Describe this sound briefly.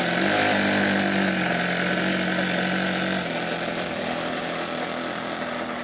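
Engine of a Seagull Models Bücker Jungmeister RC biplane running steadily at low throttle.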